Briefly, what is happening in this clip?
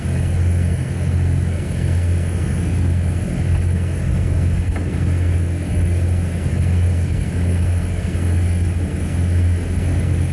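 Motorboat engine running steadily at speed, a deep continuous drone, with the rush of the churning wake.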